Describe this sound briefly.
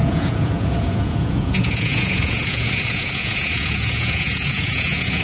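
Ragusa XM500 rear hub freewheeling as the rear wheel spins, its freehub pawls clicking so fast they blend into a loud, steady buzz.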